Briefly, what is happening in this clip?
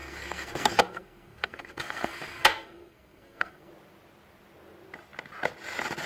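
A plastic View-Master-style toy viewer being handled, its lever pressed again and again to turn the picture disc.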